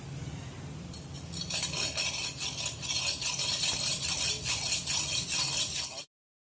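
Steel meat cleaver blade rubbed rapidly back and forth flat on a wet sharpening stone dusted with brick powder: a rhythmic scraping hiss that starts about two seconds in. It cuts off abruptly near the end and resumes a moment later.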